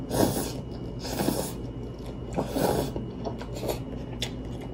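Eating instant cup ramen noodles with chopsticks: a few short slurps and chewing sounds, spaced about a second apart.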